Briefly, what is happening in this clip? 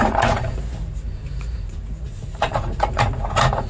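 Hard plastic toy parts of a Party Wagon toy van clicking and rattling as they are handled.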